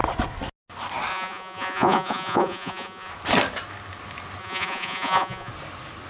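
Paper handled against wooden boards: two sharp knocks, then a sheet of newspaper rustling, with a few lighter taps and rustles after it. The sound drops out briefly about half a second in.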